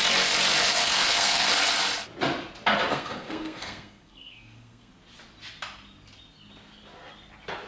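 Cordless power tool running for about two seconds, spinning out a 12 mm bumper bolt. Then a few knocks and clunks as the loosened plastic bumper is handled and pulled away.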